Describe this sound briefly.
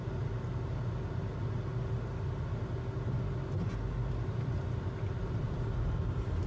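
Car interior sound in slow stop-and-go traffic.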